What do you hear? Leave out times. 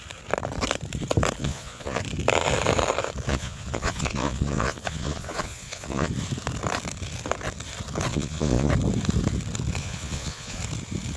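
Ice skate blades scraping and clicking on frozen lake ice, stroke after stroke, with many short sharp scrapes over a low, uneven rumble.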